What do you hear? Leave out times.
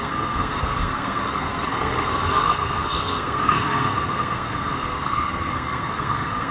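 Motorcycle running at riding speed in city traffic, heard from the handlebars as steady engine, road and wind noise with a steady high hum.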